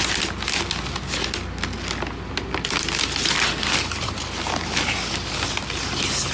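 Packing material crinkling and rustling in irregular handfuls as a shipped plant box is unpacked by hand, with a louder flurry about three seconds in.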